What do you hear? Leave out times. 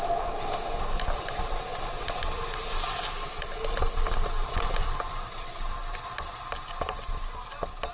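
Motorcycle ridden slowly and pulled up on a rough village road, heard from the bike.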